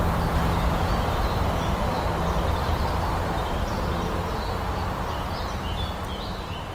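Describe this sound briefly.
Outdoor ambience: a steady wash of distant background noise, with small birds chirping in three short bouts.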